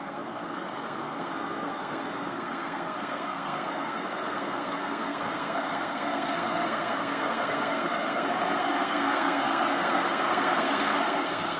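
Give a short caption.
Helicopter turbine engine and main rotor running up with the aircraft still on the pad.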